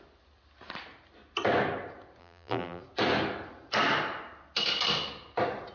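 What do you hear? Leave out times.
Sharp metal knocks and clanks from the steel spindle parts and table rings of a Felder CF 741s shaper being handled during a spindle swap.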